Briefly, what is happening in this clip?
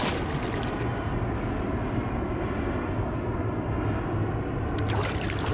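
Water sloshing and splashing beside a kayak as a striped bass is lowered in and released.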